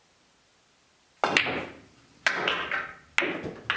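A pool shot on a billiard table: after a quiet start, four sharp knocks about a second apart as the cue strikes the cue ball and the balls clack together and drop into the pockets, each knock trailing off briefly.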